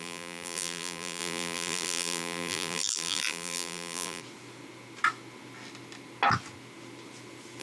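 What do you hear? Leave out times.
Sparse light clicks and taps of paper and small craft pieces handled on a tabletop.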